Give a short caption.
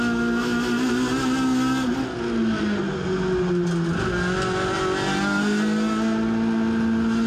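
Race car engine heard from inside the cockpit, driven hard: its pitch climbs and falls again and again as the car accelerates, changes gear and slows for bends.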